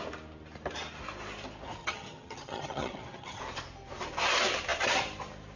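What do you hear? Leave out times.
A cardboard figure box and its plastic packaging being handled. There are a few light taps and clicks.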